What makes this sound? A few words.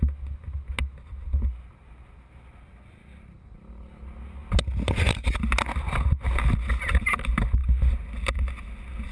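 wind noise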